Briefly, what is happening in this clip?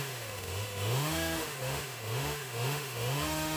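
Chainsaw cutting wood, its engine note rising and falling over and over as it works through the cut.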